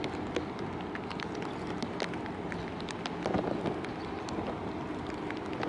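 Rain falling, with irregular sharp taps of single drops landing close to the microphone over a steady hiss; one tap about one and a half seconds in is louder than the rest.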